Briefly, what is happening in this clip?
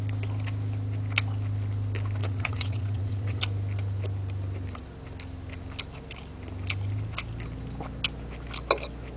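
Metal fork and plastic spoon scraping and clicking on a plate, with chewing, in scattered sharp ticks over a steady low machine hum.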